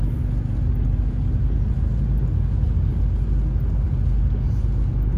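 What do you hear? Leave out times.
Steady low rumble of a car driving, heard from inside the cabin: a low engine hum with tyre noise from the wet pavement.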